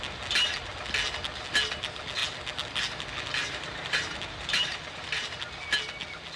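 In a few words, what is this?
clicks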